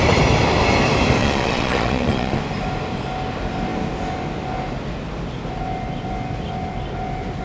中正二路, Yingge Dist., New Taipei City - the train runs through
in the railway, traffic sound, The train runs through
Zoom H2n MS+XY